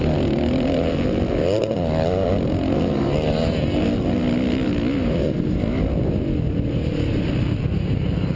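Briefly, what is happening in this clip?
Dirt bike engine heard from on board while riding a motocross track, its pitch repeatedly rising under throttle and dropping back as the rider accelerates, shifts and shuts off for turns.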